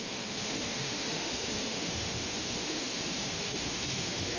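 Steady rush of water from a waterfall: an even hiss with no breaks or changes.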